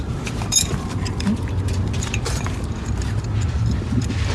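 Small metal parts clicking and rattling as a screw is turned in by hand to fix the intake to its mounting bracket, with one sharp click about a second in.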